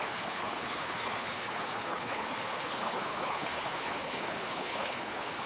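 Boeing 737-800's CFM56-7B jet engines running steadily at low thrust, an even rushing noise with no rise in pitch or level, as the airliner rolls slowly along the runway.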